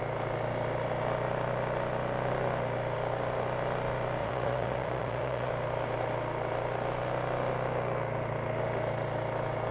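Polaris Sportsman 570 ATV's single-cylinder engine running at a steady pace while riding, a constant drone that eases slightly near the end.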